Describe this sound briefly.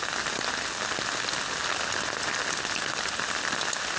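Steady rain falling on the forest, an even hiss with many sharp, irregular hits of single drops landing close by.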